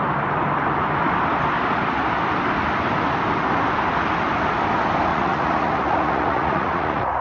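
Steady, even rushing background noise with no distinct events, which changes abruptly near the end.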